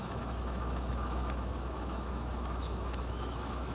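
Steady low rumble with an even hiss: outdoor background noise with no distinct event, broken only by a few faint clicks.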